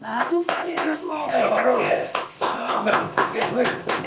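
A few people clapping their hands in quick irregular claps, starting about half a second in, under lively talk.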